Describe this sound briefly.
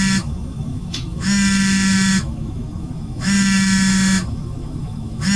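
A mobile phone vibrating with an incoming call.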